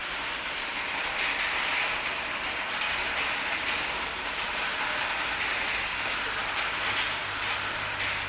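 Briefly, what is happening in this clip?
Walnuts tumbling and rattling in the rotating perforated steel drum of a walnut sizing machine and dropping through its holes onto perforated metal trays: a steady, dense clatter of many small hard knocks.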